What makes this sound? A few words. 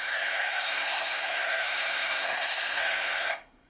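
cordless drill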